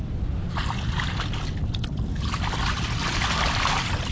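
Hands splashing and swishing in a shallow rock pool, rinsing dirty hands, louder from about halfway through. A steady low wind rumble on the microphone runs underneath.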